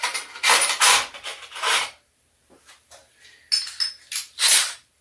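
Clicks and clatter of a stack of thin drilled metal can-lid discs and tools being handled, in bursts during the first two seconds and again around four seconds with a quiet pause between, and a brief thin metallic ring.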